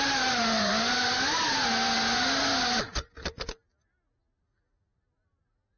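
FPV drone's motors buzzing loudly, the pitch wavering up and down with the throttle. About three seconds in, a few sharp knocks as the drone crashes into the rock, and the motor sound cuts off suddenly.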